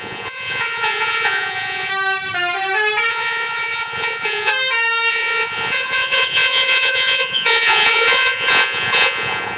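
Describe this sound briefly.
Tour bus basuri telolet horns playing tunes in quick stepping notes, loud.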